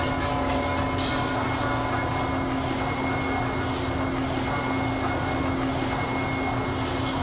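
A boat's motor running steadily: an even low drone with a constant hum, with a few faint brief hisses over it.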